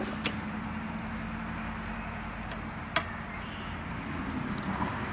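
A steady low hum under even background noise, with three brief sharp clicks spread across it.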